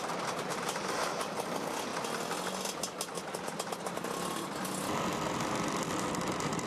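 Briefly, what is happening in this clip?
Several motor scooter engines running and revving as riders move off.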